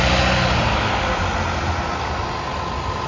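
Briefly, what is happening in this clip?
A motor vehicle passing by.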